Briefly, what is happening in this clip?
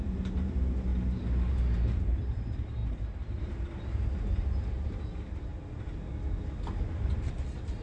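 An Iveco city bus driving along, heard from the driver's cab, with its diesel engine running as a steady low rumble.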